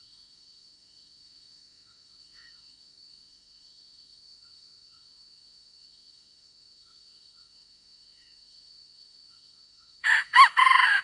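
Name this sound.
rooster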